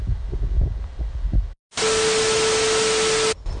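Low rumbling and small knocks of a handheld phone camera being moved. Then, after a brief dropout, comes a loud burst of static hiss with a steady low hum tone running through it. The burst lasts about a second and a half and cuts off suddenly: a TV-static transition effect laid over a cut between clips.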